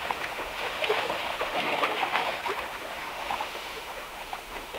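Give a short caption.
Water lapping steadily in the background.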